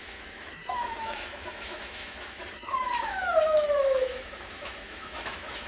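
Dog whining: a short whine about a second in, then a longer one that slides down in pitch around the middle, and another starting near the end.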